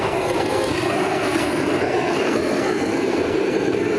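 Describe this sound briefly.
Handheld butane torch flame blowing steadily, a loud, even rushing noise, used to light firewood in a fire pit.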